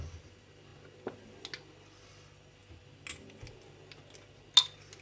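A few scattered clicks and light knocks as a copper-wire-wrapped steel padlock is handled and lifted off a plastic board. The loudest are a low knock right at the start and a sharp metallic click near the end.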